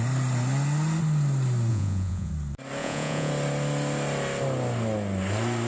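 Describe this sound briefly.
Off-road 4x4 engines revving hard as they push through deep mud, the pitch climbing and falling again and again, broken into several spliced clips that change abruptly.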